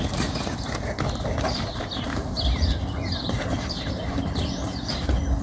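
A Boerboel and a Serbian Defense Dog play-wrestling on bare dirt: scuffling paws and dull thumps of heavy bodies, the heaviest about two and a half seconds in and again near the end. Birds chirp in the background.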